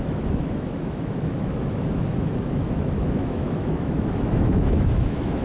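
Wind blowing across the microphone: a steady rushing noise with a low rumble, gusting louder about four and a half seconds in.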